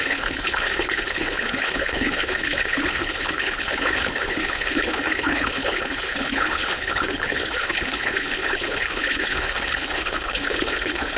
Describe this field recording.
A small fountain in the center of the Hévillers village.